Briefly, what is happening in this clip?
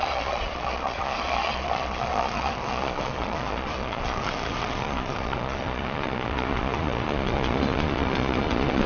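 Diesel-hauled passenger train crossing a long steel bridge, a steady rumble with wheels clattering over the rails.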